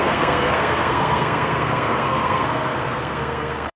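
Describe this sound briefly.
Machinery running at a dairy factory's milk-tanker bay.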